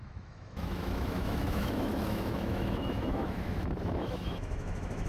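Motorcycle riding through traffic, its engine mixed with wind rushing over the microphone. The sound jumps much louder about half a second in.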